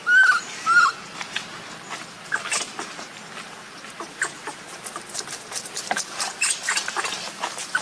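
Two short squeaky calls from a baby monkey, about half a second and half a second in, then a run of quick, sharp clicks and taps that grows denser towards the end.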